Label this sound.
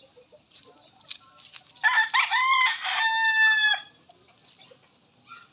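rooster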